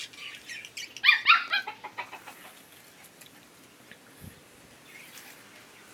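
Puppy squealing in a quick run of high-pitched yelps, loudest about a second in, then falling quiet.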